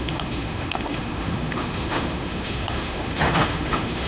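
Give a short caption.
Horse walking on soft sand arena footing, its hooves making scattered soft thuds and light clicks at an uneven pace.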